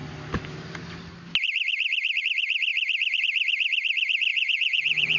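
Cyclop 2 wireless motion-sensor alarm going off when someone steps into its sensors' beam. Its high-pitched siren warbles rapidly and loudly, starting suddenly about one and a half seconds in.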